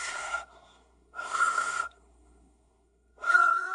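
Finger whistle blown three times with two fingers in the mouth: the first two blows are mostly a breathy rush of air with a weak whistle tone, and the third, near the end, is a clearer, louder steady whistle. It is a half-formed finger whistle, not yet the full loud blast.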